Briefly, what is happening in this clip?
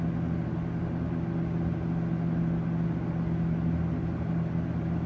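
1991 Eastern Electric 20-inch box fan, a rebadged Lasko 3723 with a three-speed Marco motor, running: a steady motor hum over rushing air.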